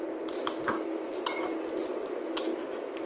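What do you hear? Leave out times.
A metal pizza-cutter wheel cuts through a slice of flattened white bread on a wooden board, guided around the rim of an upturned glass bowl.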